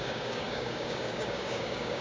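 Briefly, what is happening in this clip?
A steady engine drone that holds its pitch throughout.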